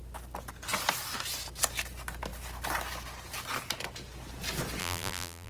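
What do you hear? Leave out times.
Paper pages of a handmade journal being turned and smoothed by hand, giving a string of short rustles and soft flaps.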